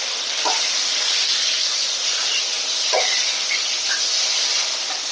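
Rohu fish steaks shallow-frying in mustard oil in a kadhai: a steady sizzle, with a couple of light taps of a metal spatula against the pan as the pieces are moved.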